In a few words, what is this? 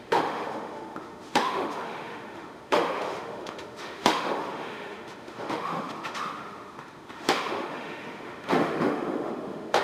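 tennis ball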